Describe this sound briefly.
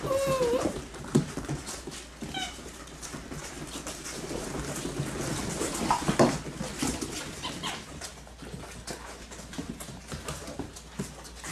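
Six-week-old Labrador Retriever puppies playing: repeated short, high-pitched yips and whines in little clusters, over scuffling and clicking of paws on a hard floor.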